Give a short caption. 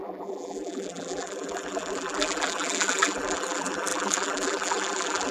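Shallow river running steadily over stones.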